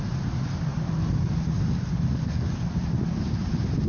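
Wind buffeting the phone's microphone: a steady, uneven low rumble.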